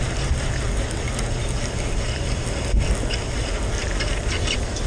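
Handling noise from a baitcasting reel held in the hands: a single sharp thump about three seconds in, then a few light clicks, over a steady low rumble.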